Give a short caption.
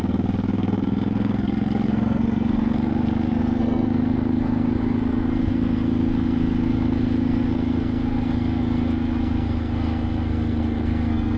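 1986 Honda Shadow 700 (VT700C) V-twin engine running under way.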